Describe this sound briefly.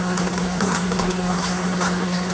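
Sparse, irregular key clicks on a computer keyboard as a command is typed, over a steady low hum.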